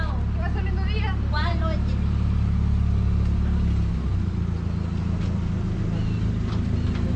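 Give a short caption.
City street traffic.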